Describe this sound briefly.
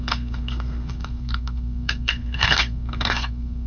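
Springfield Armory 1911 Lightweight Operator pistol worked by hand with snap caps: magazine, slide and hammer cycled and dry-fired.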